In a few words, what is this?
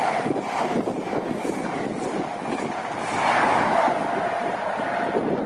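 train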